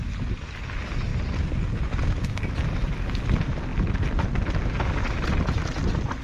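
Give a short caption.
Mountain bike running fast down a dirt forest trail, heard from a bar- or helmet-mounted camera: a steady wind rumble on the microphone over tyre noise, with scattered clicks and rattles from the bike.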